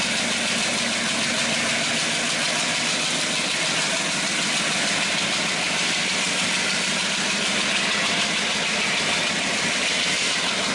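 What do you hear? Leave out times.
ALCo 251 diesel engine of an Indian Railways locomotive, running loud and steady under load as it hauls a passenger train, with heavy black exhaust.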